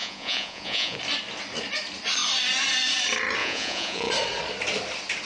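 Domestic pigs calling: a run of short calls, then a louder cry about three seconds in and another about a second later.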